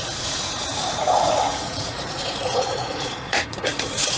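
A scoring tool pressed hard and drawn slowly along the groove of a score board through a thick manila file folder, a soft, steady scraping. A couple of sharp clicks near the end.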